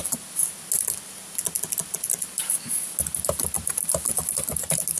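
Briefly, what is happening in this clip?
Typing on a computer keyboard: quick, irregular key clicks in runs, with brief pauses between words.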